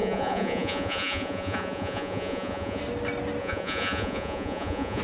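Several light metallic clinks of steel tools and engine parts being handled on a cast-iron engine block, over a steady machine hum.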